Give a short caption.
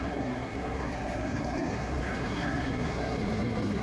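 Midland Metro CAF Urbos 3 electric trams, heard over a rumble of steel wheels on rail.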